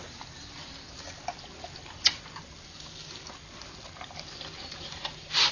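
Rottweiler eating chopped fruit from a stainless steel bowl: faint chewing and mouth sounds with scattered small clicks, and a louder short click near the end.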